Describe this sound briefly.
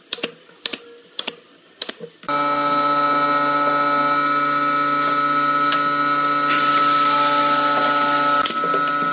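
Pneumatic brad nailer firing five quick shots.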